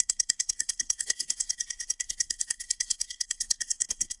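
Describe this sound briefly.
Vintage Heuer-Leonidas Trackmaster 8042 and 8047 mechanical stopwatches running, giving a rapid, even ticking.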